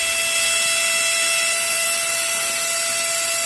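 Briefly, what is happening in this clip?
Oster blender's universal motor.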